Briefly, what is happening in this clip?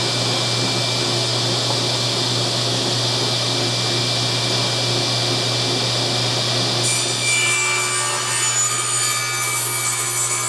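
10-inch table saw running steadily.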